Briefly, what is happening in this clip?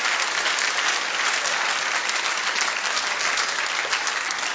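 Theatre audience applauding, a steady dense mass of clapping.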